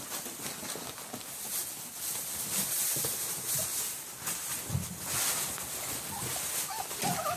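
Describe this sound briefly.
Five-week-old bully puppies scrambling through shredded paper in a plastic kiddie pool.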